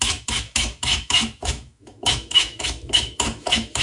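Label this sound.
vegetable peeler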